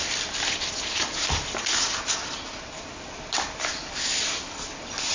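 A square sheet of paper rustling and crinkling as it is folded and creased by hand, with a few soft taps and brushes of the paper and hands against the surface.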